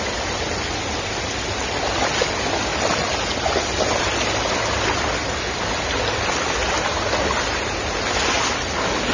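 Shallow stream running over rocks: a steady rush of water, with some splashing near the end as a person wades and sweeps a scoop net through it.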